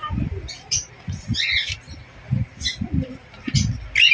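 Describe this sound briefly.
Parrot chicks, cockatiels among them, calling over and over.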